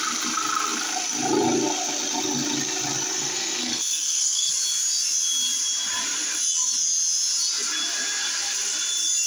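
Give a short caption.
Handheld electric jigsaw running and cutting through a thin wooden panel.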